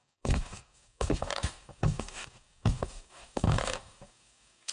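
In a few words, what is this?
thud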